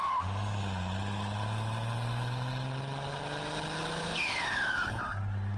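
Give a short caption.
Chevrolet Silverado's six-cylinder turbo diesel accelerating hard through two gears, its note rising steadily in each, with a falling whistle at each gear change.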